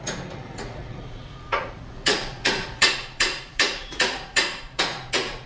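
Hammer striking metal and wood on a car radiator fixed in a clamping jig: a few light knocks, then, from about one and a half seconds in, a steady run of about ten sharp blows at roughly two to three a second, each ringing briefly.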